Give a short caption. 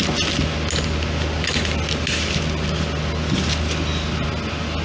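A few light clicks.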